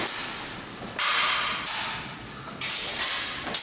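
Steel practice sabres, original 1850s Swedish army blades, clashing in sparring: about half a dozen sharp blade-on-blade strikes, irregularly spaced, each leaving a ringing metallic tail.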